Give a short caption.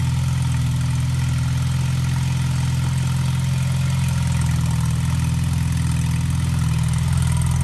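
Triumph 5TA's 500 cc parallel-twin engine idling steadily.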